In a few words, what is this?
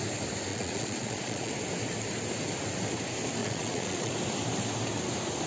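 rushing water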